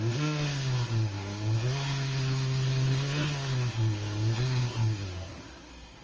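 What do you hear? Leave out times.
2016 Kia Rio's 1.4-litre four-cylinder petrol engine, in Park: idling.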